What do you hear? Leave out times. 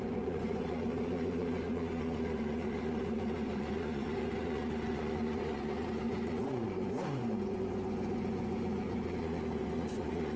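Drag-racing motorcycle engine held at high revs during a burnout.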